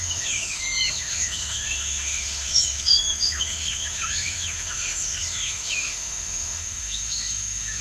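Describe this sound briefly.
Many small birds chirping and whistling in short, quick notes throughout, over a steady high-pitched insect drone.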